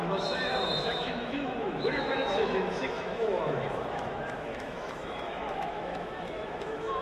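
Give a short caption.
Crowd of spectators talking and shouting at once in a large indoor arena, many voices overlapping with no single clear speaker.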